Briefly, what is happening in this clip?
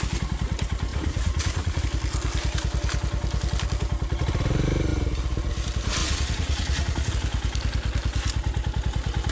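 Royal Enfield Himalayan's 411 cc single-cylinder engine thudding at low revs as the bike labours through a steep, rough trail section.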